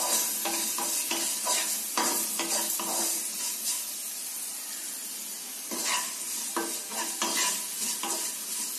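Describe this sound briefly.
Chopped bitter gourd sizzling in hot oil in a non-stick pan, stirred and turned with a wooden spatula that knocks and scrapes against the pan many times. The vegetable is being sautéed until it softens.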